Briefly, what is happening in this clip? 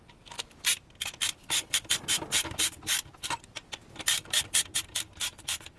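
Socket wrench ratchet clicking rapidly in repeated bursts as a nut is run down on the engine. Before that come scattered light clinks and knocks of metal parts being handled.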